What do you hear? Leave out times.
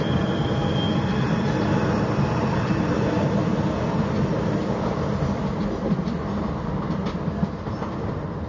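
DART electric multiple unit pulling away close past the platform. Its traction motors whine, rising in pitch as it gathers speed, over the rumble and clatter of its wheels on the rails.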